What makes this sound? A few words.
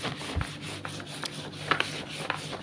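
paper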